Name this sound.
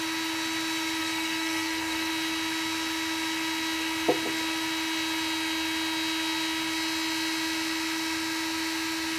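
3D printer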